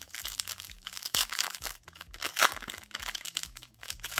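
Foil wrapper of a Pokémon TCG booster pack crinkling and tearing as it is opened by hand: a dense run of crackles that tails off near the end.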